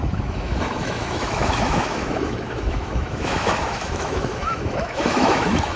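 Small lake waves washing against the rocky shore and concrete boat ramp, a soft rushing hiss that swells twice in the second half, over a low wind rumble on the microphone.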